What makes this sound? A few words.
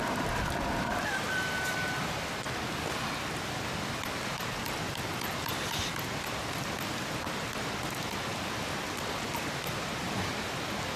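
knocks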